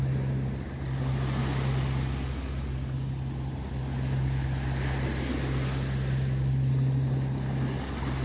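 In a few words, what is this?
ocean waves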